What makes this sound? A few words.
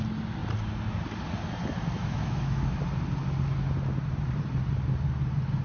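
traffic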